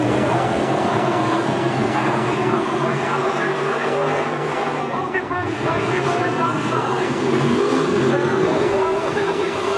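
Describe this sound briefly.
Several dirt-track Modified race cars running laps together. Their engines are loud and continuous, the pitch rising and falling as they accelerate and lift.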